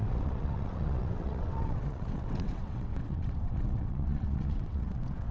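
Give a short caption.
Road traffic noise and wind rushing over the microphone of a moving bicycle.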